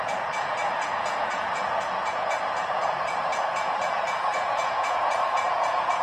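Model steam locomotive and freight cars running along the layout's track: a steady rushing running noise that grows a little louder as the train approaches.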